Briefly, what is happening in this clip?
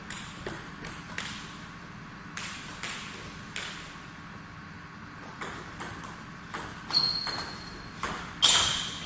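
Table tennis rallies: the ball clicks in quick runs off rackets and table, with pauses between points.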